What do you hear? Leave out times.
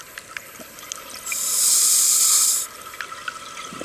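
Scuba regulator breathing underwater.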